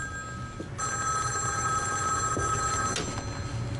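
A telephone ringing: one steady ring lasting about two seconds, starting about a second in. It cuts off with a click as the receiver is picked up.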